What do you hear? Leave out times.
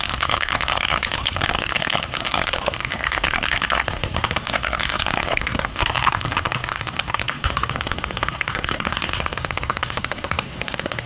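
Fast typing on a GMMK Pro mechanical keyboard with lubed Glorious Panda tactile switches and lubed stabilizers: a dense stream of keystrokes, broken by a few brief pauses.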